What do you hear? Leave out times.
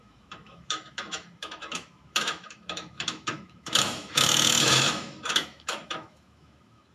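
Impact wrench running in about five short bursts as it drives the bolts that hold an air-conditioner outdoor unit to its wall bracket, with small clinks and knocks of tools and metal parts between the bursts.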